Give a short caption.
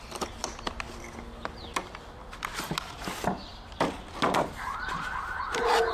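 Sharp clicks and taps of a knife box and its plastic case being opened and handled.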